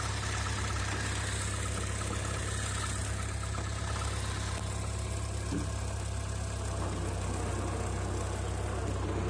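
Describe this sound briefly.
Small air-cooled engine of a riding lawn tractor running steadily as the tractor drives over grass.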